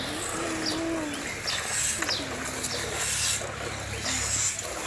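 A cow being milked by hand: milk squirting into a metal pail in repeated short hissing streams. A bird is cooing in the background with a low, wavering call.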